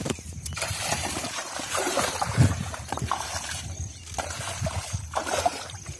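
Water buffaloes shifting about in a muddy wallow: muddy water sloshing and splashing in uneven bursts, with a few low thuds.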